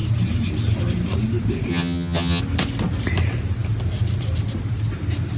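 Scented felt-tip marker drawing on paper in short scratchy strokes, with a couple of sharper clicks about two to two and a half seconds in.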